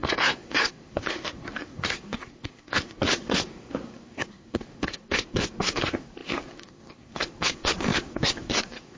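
Small wooden blocks rubbed and handled by hand: faint, irregular short scratchy strokes, with a quicker, more even run of strokes near the end.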